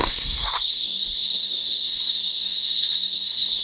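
A steady, high-pitched insect chorus that does not let up, with a short spell of water splashing in the first second from a hooked eeltail catfish thrashing at the surface.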